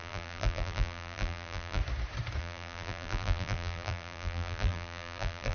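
Typing on a computer keyboard: irregular keystroke clicks, two or three a second, each with a dull low thud beneath.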